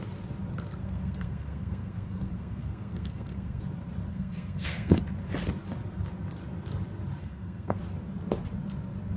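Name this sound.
room noise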